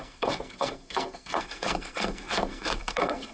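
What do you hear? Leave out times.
Knife chopping zucchini on a wooden cutting board: a long run of quick, sharp taps on the wood through the last part.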